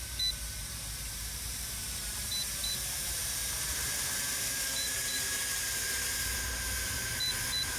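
Drone radio controller beeping in pairs of short high beeps, four pairs about two and a half seconds apart, signalling that return-to-home mode is engaged on the RISE Archon quadcopter. Under the beeps, a steady faint hum of the drone's propellers.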